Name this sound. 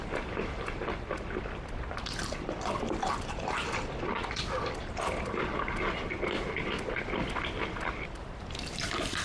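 soda pour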